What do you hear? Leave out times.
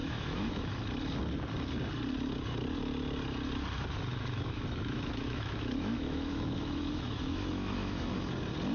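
Enduro motorcycle engine heard from an onboard camera while riding a forest trail.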